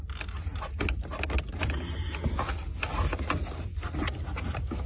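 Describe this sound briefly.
Irregular clicks, taps and light rattles of plastic wiring plugs being worked loose by hand under a car's dashboard, as the body control module's connectors are unplugged.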